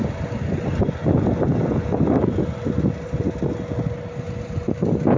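Adtranz class 220 diesel locomotive hauling a flat wagon away, its engine and wheels rumbling steadily with a steady tone that drops out about four and a half seconds in. Wind buffets the microphone near the end.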